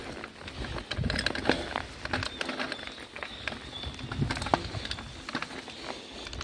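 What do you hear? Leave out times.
Mountain bike rolling over a rocky dirt track: the tyres crunch on loose stones and the bike rattles over the bumps in dense, irregular clicks.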